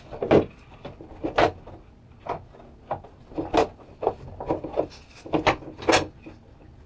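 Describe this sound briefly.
Plastic washing machine door frame halves being handled and seated together: irregular clicks, knocks and rubbing of plastic on plastic.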